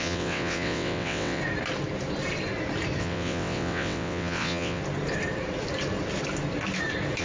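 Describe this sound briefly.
Hand mixing raw chicken pieces into a yogurt and spice marinade in a plastic tray: irregular wet squelches and light clicks.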